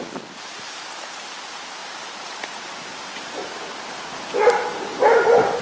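A dog barking, a few barks in quick succession starting about four and a half seconds in, the loudest sound here. Before it come a couple of footsteps on the sidewalk and a steady hiss of wind.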